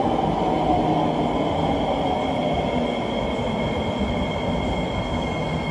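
SMRT C151A metro train pulling into an underground platform and slowing, a continuous rumble that eases off gradually. A steady high whine joins the rumble about a second in.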